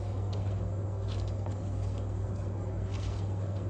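Soft rustling and a few light clicks as damp wood chips are handled and tipped into a barbecue smoker's firebox, over a steady low hum.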